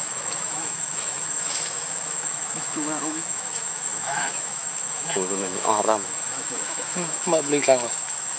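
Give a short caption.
Steady high-pitched drone of insects, one unbroken tone, with voices coming and going over it.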